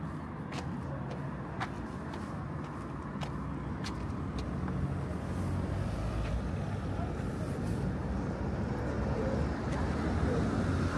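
Road traffic at a town junction: cars passing close by, the engine and tyre noise growing louder toward the end as a car comes right up alongside. A few faint short clicks in the first half.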